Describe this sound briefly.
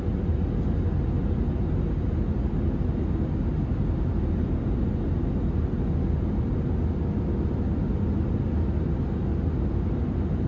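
Steady cabin noise of an Airbus A320-200 in flight, heard from a window seat beside the wing-mounted jet engine: a constant low drone of engine and airflow, with a faint hum that wavers in and out.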